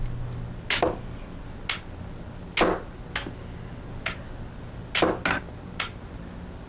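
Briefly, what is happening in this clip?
Homemade rubber-band-powered Lego brick gun firing semi-automatically.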